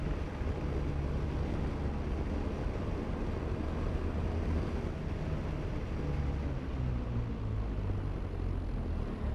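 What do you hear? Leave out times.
BMW R1200GS boxer-twin motorcycle engine running under way, heard over heavy wind rumble on the microphone.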